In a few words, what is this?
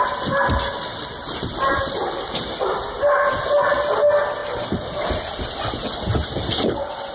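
dog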